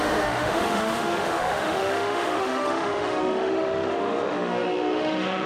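Two Pro Stock drag-racing motorcycles launching and running at full throttle down the quarter mile. Their engine notes climb through the gears, the pitch breaking at each shift, with the level jumping up just after the start.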